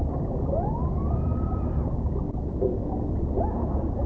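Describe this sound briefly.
A boy yelling, his voice muffled and warped by an underwater effect into long pitch sweeps that rise and fall, over a steady low rumble.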